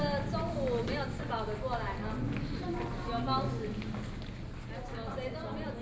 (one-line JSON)
{"title": "National Changhua Senior High School - in the auditorium", "date": "2014-01-05 14:20:00", "description": "In the school auditorium hall, Elementary school students and teachers, Zoom H4n+ Soundman OKM II, Best with Headphone( SoundMap20140105- 1 )", "latitude": "24.07", "longitude": "120.55", "altitude": "38", "timezone": "Asia/Taipei"}